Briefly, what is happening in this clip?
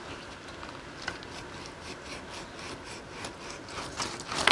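Knife slicing through raw beef on a wooden cutting board: soft wet cutting and scraping sounds with scattered sharp clicks.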